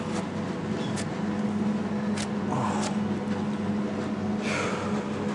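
Paper wax strip being smoothed onto bare skin and pulled off: a few light clicks and a short rustle over a steady low hum.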